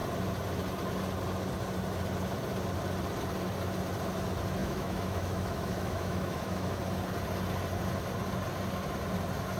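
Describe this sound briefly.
Kubota DC-70 combine harvester's diesel engine running steadily with a constant low hum as the machine cuts and threshes rice.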